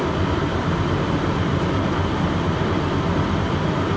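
The boat's engine drones steadily and without a break, mixed with an even rushing noise.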